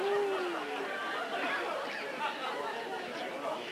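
Several voices talking over one another in a steady jumble of chatter.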